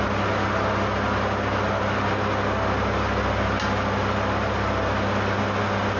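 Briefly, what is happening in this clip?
Steady machine hum over an even hiss.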